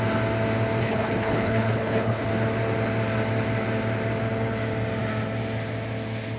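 Dronningborg 4500 combine harvester working in the field: a steady hum of its engine and threshing machinery, fading out near the end.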